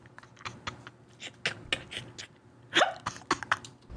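Stifled, silent laughter: a string of short breathy gasps and clicks close to the microphone, with one louder hiccup-like catch about three seconds in.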